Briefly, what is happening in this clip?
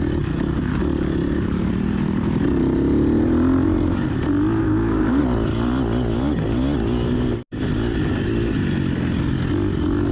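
GasGas EX 250F four-stroke single-cylinder dirt bike engine running hard on a trail ride, its pitch rising and falling as the throttle is opened and rolled off.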